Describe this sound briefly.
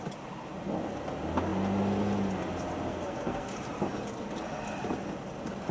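Engine and road noise inside a moving car, a steady hum from the cabin.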